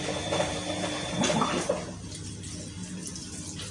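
Dark sauce pouring from a bottle onto raw pork chops, a soft liquid hiss that dies away about two seconds in. A steady low hum runs underneath.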